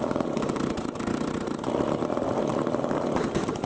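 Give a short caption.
A homemade prototype rotary engine turning over with regular ticks.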